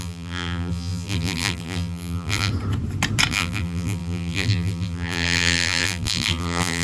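A trading card being handled and fitted into a rigid clear plastic card case: scattered sharp plastic clicks and taps, with a short rustling slide about halfway through and the loudest clicks soon after.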